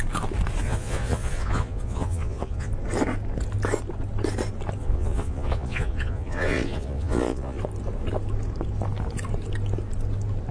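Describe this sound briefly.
Close-miked eating: a person biting and chewing soft, gelatinous braised beef joint meat with tendon and skin off the bone, with irregular wet clicks and lip smacks.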